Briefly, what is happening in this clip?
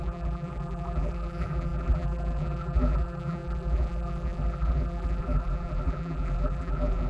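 Volvo B7TL double-decker bus's six-cylinder diesel engine running on the move, heard from inside the bus.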